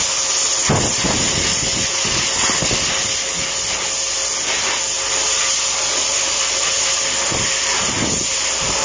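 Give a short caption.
Hose-fed pet dryer blowing a steady hiss of air onto a wet cat's fur, with a faint steady tone underneath. A few short bumps come through.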